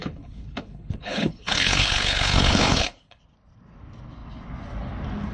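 Cordless power tool running a nut on the engine mount for about a second and a half, then stopping abruptly, after a few light clicks of the socket going onto the stud. A steady duller background noise comes up near the end.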